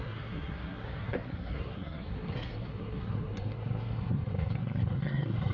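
Truck engine idling steadily, its low hum growing a little stronger and steadier about four seconds in, with a few faint clicks over it.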